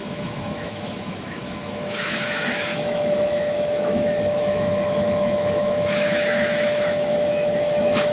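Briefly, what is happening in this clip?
Automatic facial tissue film packing machine running.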